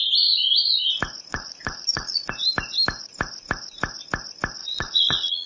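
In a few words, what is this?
pouring water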